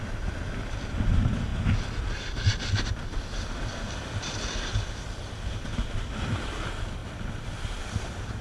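Wind rumbling on a small camera microphone while skis slide and scrape over snow, with louder hissing scrapes about two and four seconds in.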